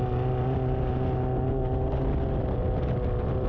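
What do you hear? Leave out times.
Long-tail boat engine running steadily at an even pitch under way, with the rush of water and wind beneath it.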